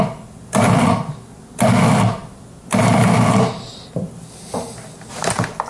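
Food processor with its metal chopping blade pulsed four times, each pulse a short burst of motor whirring about a second apart, chopping chicken with mayonnaise. Near the end come a few light plastic clicks as the lid is handled.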